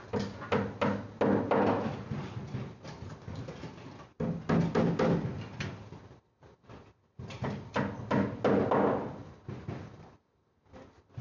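Hammer blows on a plywood board: several short runs of sharp knocks with pauses between.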